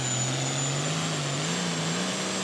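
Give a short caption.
A John Deere Limited Pro Stock pulling tractor's turbocharged diesel engine runs flat out under load down the track, with a high whistle over the engine note.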